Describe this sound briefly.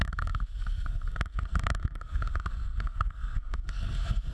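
Skis hissing and scraping over packed snow, with wind buffeting a boot-mounted camera's microphone, on a steady downhill run.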